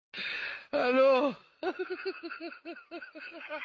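A person gives a wavering, falling cry, then breaks into laughter: a rapid run of short, falling 'ha's, about four a second.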